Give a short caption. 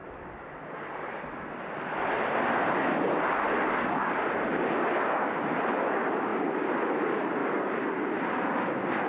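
Boeing 747's four jet engines in reverse thrust after touchdown.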